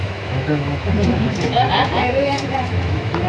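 Fish grilling in a wire basket over charcoal, with a faint sizzle and a few light crackles. Short stretches of people talking come through it, about one and a half seconds in and again near the end.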